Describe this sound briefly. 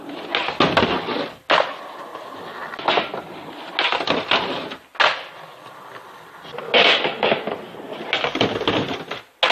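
Skateboard rolling on rough concrete, with repeated sharp cracks and clacks of the board popping, hitting and landing, and its trucks grinding on a wooden pallet ledge.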